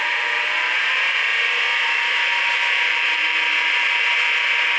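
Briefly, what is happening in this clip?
Wood lathe spinning a bocote pen blank.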